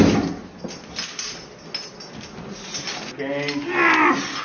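Metal clinking and clanking, typical of steel weight plates being handled, with a low thump near the start. About three seconds in comes a drawn-out vocal sound that bends in pitch.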